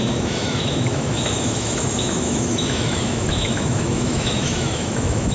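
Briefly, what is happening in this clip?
Woodland ambience.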